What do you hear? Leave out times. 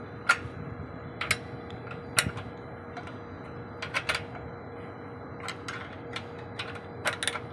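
Irregular sharp metallic clicks and taps from a spanner working the alignment bolts on a microwave antenna mount during fine alignment.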